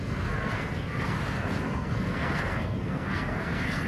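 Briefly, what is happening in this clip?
A steady, loud mechanical drone like an engine running, its tone slowly sweeping up and down.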